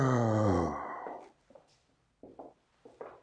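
A man's long, voiced sigh that falls steadily in pitch and fades out after about a second and a half, followed by a few faint clicks and rustles.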